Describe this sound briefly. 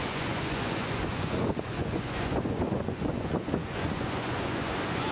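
Wind buffeting the microphone over the steady wash of ocean surf, with people talking in the background.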